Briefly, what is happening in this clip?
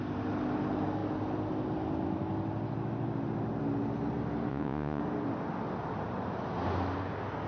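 Steady road noise of a car driving.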